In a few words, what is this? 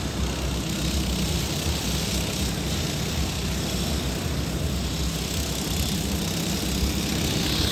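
go-kart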